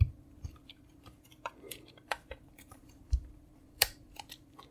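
Scattered small clicks and taps of a 20 MB notebook hard drive and its plastic mount being handled and worked with a screwdriver, with one sharper click about four seconds in.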